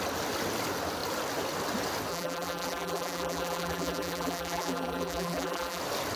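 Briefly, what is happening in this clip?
Flowing river stream: a steady rush and babble of water.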